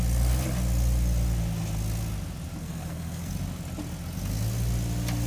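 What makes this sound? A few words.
jeep engine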